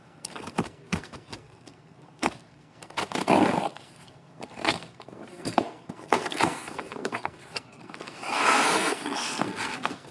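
A taped cardboard shipping case being cut and opened: scattered scrapes and clicks along the packing tape, with a louder noisy rasp about three seconds in and a longer, louder rustling tear near the end as the flaps come open.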